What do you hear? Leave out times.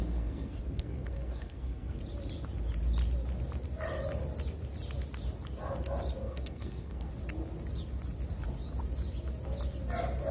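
Tabby cat eating wet cat food from a plastic dish close to the microphone.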